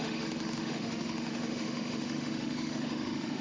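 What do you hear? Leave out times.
Forklift engine running steadily as it carries bulk seed boxes.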